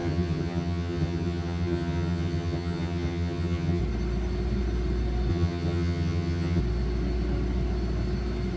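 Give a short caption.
Steady hum inside a standing tram: a constant low rumble with a fixed tone from the tram's onboard equipment running while the car waits.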